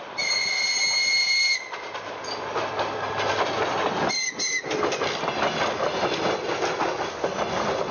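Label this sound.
diesel train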